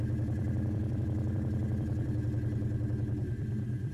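Car engine idling steadily with a deep, even rumble.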